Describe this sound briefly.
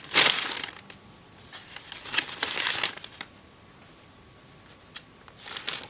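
Paper rustling in several short bursts as sheets of a written document are handled and leafed through.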